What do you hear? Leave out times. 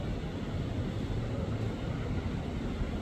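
KRL Commuter Line electric multiple units (Japanese-built ex-JR commuter stock) running through a station: a steady rumble of wheels and motors.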